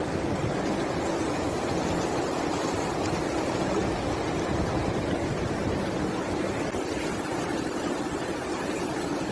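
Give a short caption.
Small waterfall.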